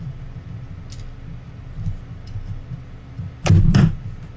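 Hands working small parts at a tabletop: low handling noise and a few light clicks, then two sharp clacks about a third of a second apart near the end as a screwdriver is picked up off the table.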